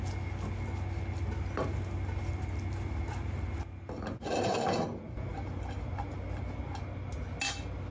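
Aluminium frying pan of spaghetti being shaken and tossed on a gas stove's cast-iron grate, with a rasping scrape of the pan sliding on the grate around the middle and a sharp metal knock near the end as it comes off the burner. A steady hum runs underneath.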